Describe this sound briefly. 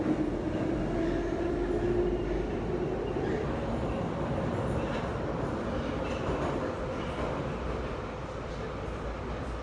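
Em-series (81-501/502/503) metro train pulling away and running through the tunnel.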